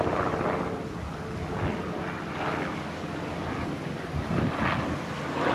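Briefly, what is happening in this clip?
Wind buffeting the microphone in uneven gusts, with a steady engine drone underneath.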